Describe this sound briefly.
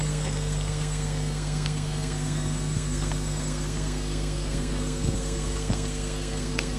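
Steady low electrical hum with faint hiss from an old film soundtrack.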